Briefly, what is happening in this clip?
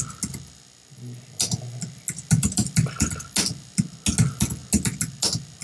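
Typing on a computer keyboard in quick runs of keystrokes.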